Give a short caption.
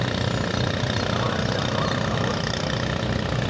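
Steady low drone of a cargo ship's diesel engine running while the vessel maneuvers to dock.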